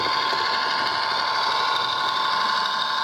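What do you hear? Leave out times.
Bachmann OO gauge Class 150 DMU model's sound decoder playing its diesel engine sound through the model's small on-board speaker as the train runs. The sound is thin with no deep bass.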